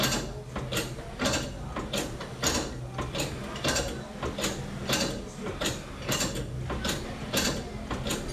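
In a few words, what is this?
mechanical clicking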